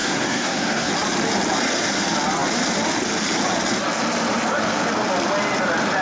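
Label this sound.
race car engines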